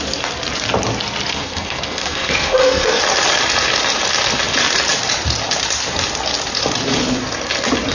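Folded egg omelette sizzling steadily in a nonstick frying pan, the hiss a little louder in the middle, with a few light clicks and scrapes as a spatula presses and turns it.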